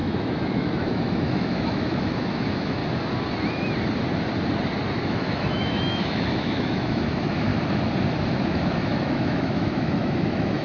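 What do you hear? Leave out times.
Sea surf breaking steadily on a sandy beach, a continuous wash of noise, with faint distant voices of people on the beach.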